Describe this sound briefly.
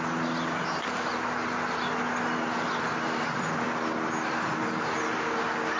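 Small birds chirping over a steady low hum.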